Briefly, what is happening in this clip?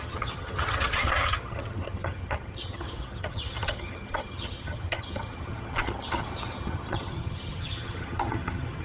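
Metal hand tools clicking and tapping on the injectors and fittings of a Nissan GE13 diesel engine's exposed cylinder head, at uneven intervals.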